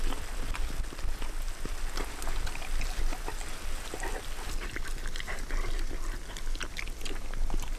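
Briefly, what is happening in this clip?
A German shepherd puppy chewing and smacking as it eats soft chunks of meat, with many quick wet clicks, over the steady patter of rain.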